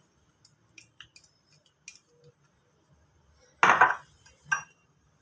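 Glass kitchen bowls being handled and clinking: a few faint taps, then a louder clink about three and a half seconds in and a smaller one just after.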